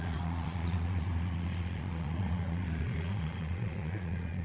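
Wind buffeting the microphone: a steady, heavy low rumble.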